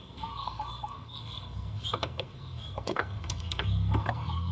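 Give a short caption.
Small birds chirping in the background, with scattered sharp metallic clicks from a ratchet and socket being worked on the scooter's underside bolts.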